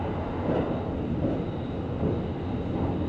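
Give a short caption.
Kintetsu Series 23000 Ise-Shima Liner electric train running at speed, heard inside its front passenger cabin: a steady rumble of wheels on rail.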